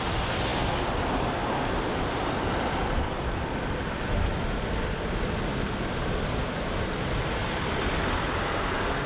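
Road traffic: cars driving past close by, a steady rush of engine and tyre noise.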